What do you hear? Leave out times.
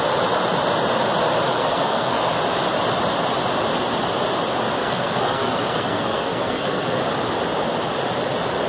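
Rushing water of a rocky creek running through rapids: a steady, even rush that starts and stops abruptly.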